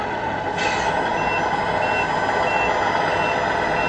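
RC truck sound module playing a diesel truck engine running while it reverses, with reversing beeps of one high tone sounding about every two-thirds of a second, five times. There is a brief hiss about a second in.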